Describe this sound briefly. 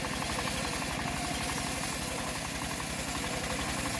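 Homemade band sawmill ripping lengthwise through an old teak log butt: the engine driving it runs steadily under load while the blade cuts.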